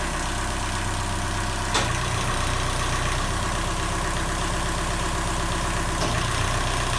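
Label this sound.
boat engine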